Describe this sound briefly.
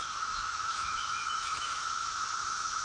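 Chorus of periodical cicadas, a steady buzzing drone holding one pitch, with scattered short clicks and a few faint chirps over it.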